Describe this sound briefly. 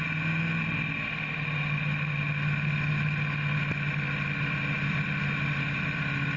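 Stock car's engine running hard at racing speed, heard from inside the roll-caged cockpit.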